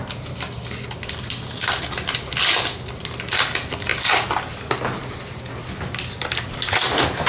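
Foil wrapper of a 1989 Upper Deck baseball card pack crinkling and tearing as it is opened by hand, in several short rustling bursts.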